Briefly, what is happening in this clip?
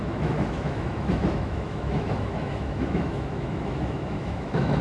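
Running noise of a Keikyu 1000 series train heard from inside the carriage: a steady rumble of wheels on rail.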